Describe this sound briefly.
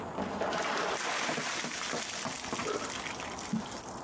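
Water gushing out of an upturned plastic trash can and pouring over a person.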